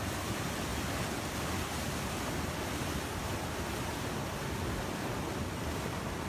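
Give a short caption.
Swollen, muddy floodwater rushing in a river: a steady noise of fast-flowing water.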